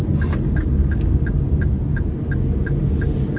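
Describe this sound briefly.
A car driving at road speed: a steady loud rumble of road and engine noise from inside the moving car.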